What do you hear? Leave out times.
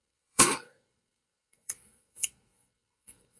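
Small clicks and taps of a chainsaw carburetor and a screwdriver being handled during reassembly.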